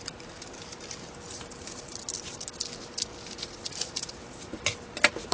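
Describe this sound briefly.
Scissors snipping through sheets of printer paper while the paper rustles and crinkles as it is handled, in irregular bursts of crackling with a few sharp clicks.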